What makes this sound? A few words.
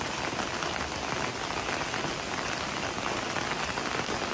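rain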